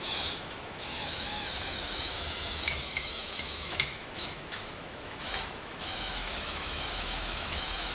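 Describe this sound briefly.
Lego Technic Power Functions electric motors whirring through plastic gears. They are switched on and off in many short bursts.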